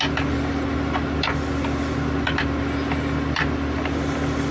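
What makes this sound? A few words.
fret rocker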